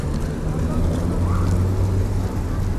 R. Canuto Abreu - Vila Reg. Feijó, São Paulo - SP, 03336-060, Brasil - Domingo no Ceret